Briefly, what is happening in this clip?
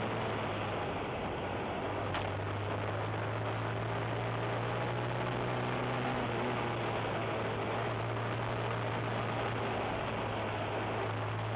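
Honda Cub's small single-cylinder four-stroke engine running under way on a winding road, with a steady hiss of wind and road noise.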